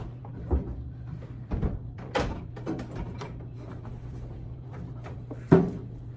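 Scattered knocks and clunks of a microwave's casing bumping against the wall mounting strip and cabinets as it is lifted and its back slots are set on the strip's tabs, the loudest about six seconds in. A steady low hum runs underneath.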